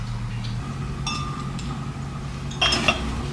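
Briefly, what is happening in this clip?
Scattered light clinks and taps of a glass teapot, a glass cup and a stainless steel tea warmer being set down and handled on a wooden desk.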